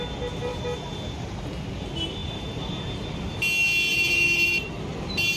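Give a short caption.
Vehicle horns honking over steady street traffic noise.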